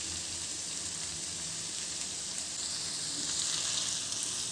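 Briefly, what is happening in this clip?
Spiced cauliflower sizzling in a nonstick frying pan as it finishes cooking.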